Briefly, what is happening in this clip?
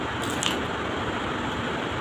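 Cooked crab shell cracked and picked apart by hand.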